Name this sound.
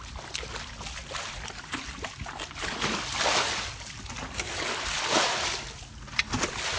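water splashing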